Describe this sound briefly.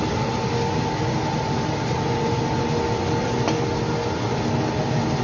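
Steady mechanical hum and hiss of kitchen background noise.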